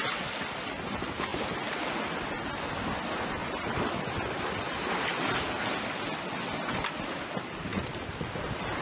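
Wind and rushing water aboard a sailing yacht under way in a choppy sea: a steady rush of wind and breaking wash alongside the hull, with a couple of short faint clicks midway.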